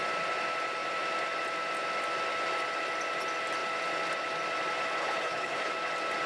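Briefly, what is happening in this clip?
A few clicks and knocks.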